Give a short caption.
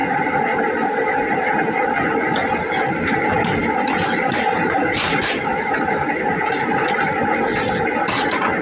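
Sheets of drawing paper handled and flapped.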